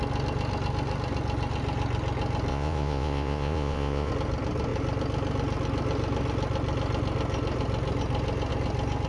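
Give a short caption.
Ford 1910 tractor's diesel engine running steadily as the tractor drives along, heard close up from the driver's seat.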